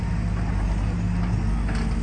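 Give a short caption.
Diesel engine of a JCB tracked excavator running steadily under load as the boom swings out and reaches to dig.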